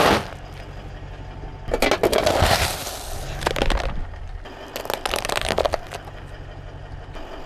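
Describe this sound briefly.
A car tyre rolling over and crushing small plastic objects, among them plastic hair curlers and a calculator: a string of separate sharp cracks and crunches.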